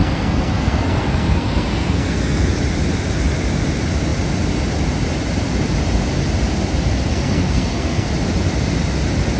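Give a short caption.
Steady rushing of water pouring over a river weir, an even, unbroken noise heaviest in the low rumble.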